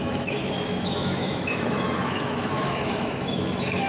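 Badminton rally: a few sharp racket hits on the shuttlecock and short, high squeaks of court shoes on the court mat.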